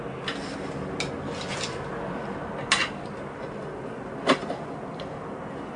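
Metal bolts clinking against a metal boat seat pedestal as they are handled and started by hand: a few light clicks, then two louder clinks about two and a half and four and a half seconds in.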